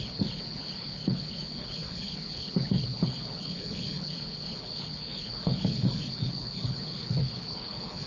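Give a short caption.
A steady chorus of crickets and other night insects.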